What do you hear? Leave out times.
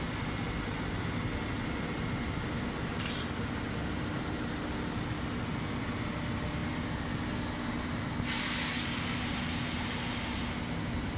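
Reject separator in a waste-paper pulping line running steadily, a continuous mechanical noise with a low hum.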